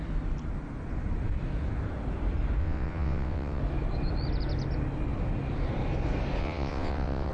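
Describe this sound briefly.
Suzuki Jimny driving off-road over gravel and rocks: its engine running, with two louder spells of engine and tyre noise as it passes.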